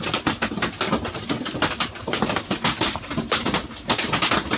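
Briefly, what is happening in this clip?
Rain pattering on a greenhouse's corrugated plastic roof and walls, heard from inside as a dense, irregular run of sharp drop taps.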